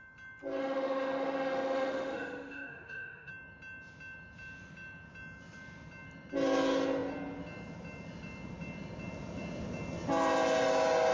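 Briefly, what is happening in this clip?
Union Pacific diesel locomotive's multi-note air horn blowing long, short, long for the grade crossing, the last blast the loudest, over the ringing of the crossing bells.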